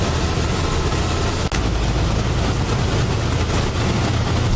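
Interior noise of a moving streetcar: a steady low rumble of the tram running along its rails, with a very brief drop in the sound just under two seconds in. Another tram passes alongside near the end.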